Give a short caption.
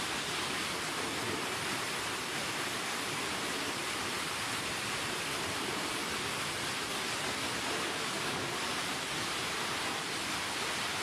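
Chili stem-cutting machine running: a steady, even rushing noise with no distinct rhythm or tone.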